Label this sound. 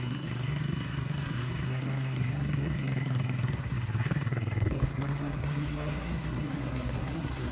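motorcycle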